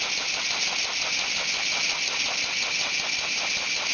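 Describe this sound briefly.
PM Research No. 3A model horizontal mill engine running steadily at speed: a fast, even beat of exhaust puffs and mechanism clatter over a constant hiss.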